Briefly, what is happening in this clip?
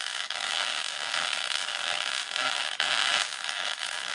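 Electric arc welding on half-inch rebar.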